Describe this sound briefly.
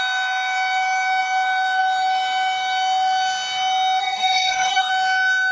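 Federal Signal 2001-SRNB rotating outdoor warning siren sounding a steady, unwavering alert tone at full speed during its monthly test. Its loudness swells and dips slightly as the horn turns toward and away from the listener.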